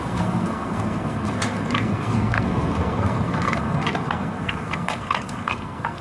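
Bluetick coonhound up close, making irregular wet mouth smacks and small clicks.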